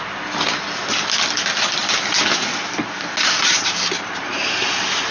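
Handling noise from a foam RC model aircraft fuselage being turned over in the hands: faint rubbing with scattered light clicks and taps, a sharper pair of clicks a little under three and a half seconds in.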